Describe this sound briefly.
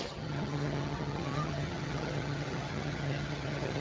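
Mine cage lift running: a steady, loud mechanical hum and rumble.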